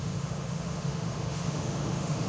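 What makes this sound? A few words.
vehicle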